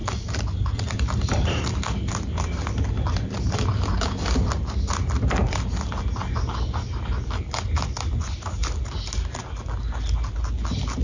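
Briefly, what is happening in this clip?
Two baby rabbits nibbling leafy greens: faint, rapid, continuous crunching clicks of small teeth tearing and chewing the leaves.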